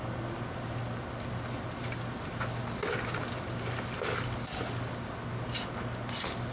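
Garden digging fork and a leafy plant being worked out of the soil, with a few scattered sharp knocks and rustles over a steady low hum.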